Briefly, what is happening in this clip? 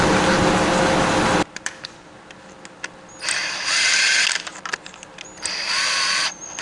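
Hand tools working the spark plugs on a Toyota Highlander's 3.3L V6: a plug socket on an extension and a torque wrench give a few sharp metallic clicks.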